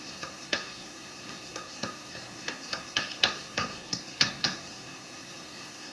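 Cheese hoop clicking and knocking against a stone metate as fresh curd is pressed into it by hand: a dozen or so sharp, irregular clicks between about a half and four and a half seconds in.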